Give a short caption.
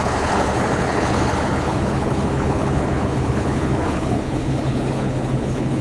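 DAF MB 200 bus with a Wilson gearbox, its diesel engine running under way with steady road noise.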